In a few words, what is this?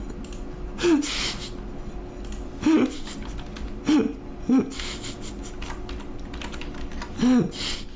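laughter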